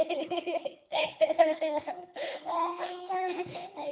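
A young girl laughing hard in quick repeated bursts, with longer drawn-out laughter later on.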